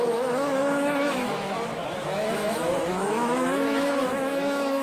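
Several RC short-course racing trucks' motors whining, their pitch rising and falling with the throttle as they race.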